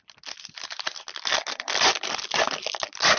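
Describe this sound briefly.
Crinkly foil wrapper of a Topps Chrome trading-card pack being torn open and crumpled by hand. A few light rustles come first.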